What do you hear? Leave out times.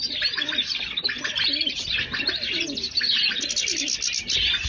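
Canaries singing, a continuous chorus of high trills and chirps, with other small finches calling among them. Short low calls recur underneath, and there are a couple of low thumps.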